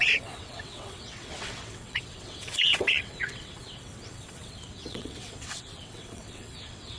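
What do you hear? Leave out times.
Birds chirping in short calls, with scattered sharp clicks and taps.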